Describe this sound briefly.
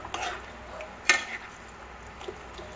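Spatula stirring thick pork gravy in a non-stick pan, with soft scraping and a few light clicks.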